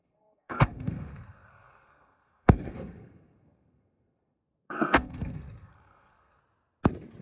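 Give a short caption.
Consumer canister shell fireworks (Winda Fireworks Scatter Bombs) firing from mortar tubes and breaking overhead.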